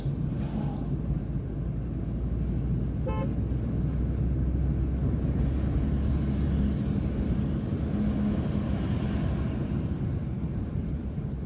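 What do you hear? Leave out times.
Steady engine hum and road noise heard from inside a moving car's cabin on a highway.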